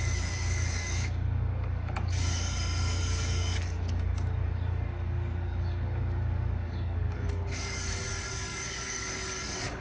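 Small cordless electric screwdriver running, backing out bolts from the bike's handlebar clamp; its steady motor hum carries a higher whine that comes and goes three times.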